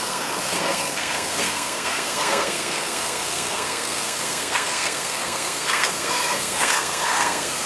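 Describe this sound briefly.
Unimanix ARH-4070GDCS hot-water pressure washer jet blasting rust and paint off a steel wheel rim, a steady loud hiss of spray and steam.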